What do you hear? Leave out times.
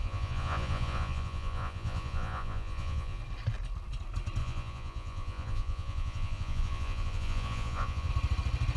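Royal Enfield Bullet Electra 350 twin-spark single-cylinder engine running as the motorcycle rides along a rough lane.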